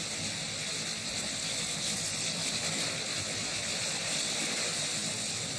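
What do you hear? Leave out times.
Seawater churning and splashing in a steady, loud hissing roar as several southern right whales jostle and roll at the surface.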